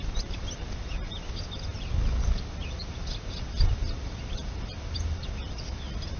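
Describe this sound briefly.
Small wild songbirds chirping and twittering in many short, high calls, over a faint low rumble.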